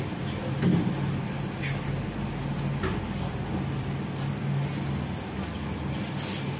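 Crickets chirping steadily, a high-pitched pulsing at about two to three chirps a second, over a low steady hum. A soft knock about a second in.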